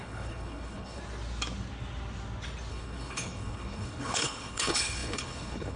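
Steady low hum of a gym room with two sharp metallic knocks about half a second apart, a little past halfway: the lat pulldown machine's weight stack clanking during a heavy set.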